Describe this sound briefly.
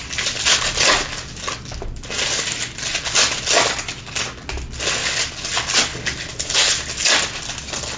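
Foil trading-card pack wrappers crinkling and tearing as packs are ripped open, in irregular bursts of sharp crackling, with cards being handled between them.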